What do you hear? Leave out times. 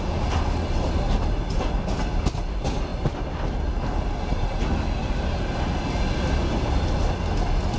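A VL10U electric locomotive hauling a freight train passes close by.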